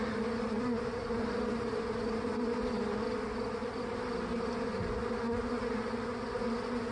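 Steady hum of many honeybees flying around a pine branch, the swarm's leftover bees still clustered where the swarm hung.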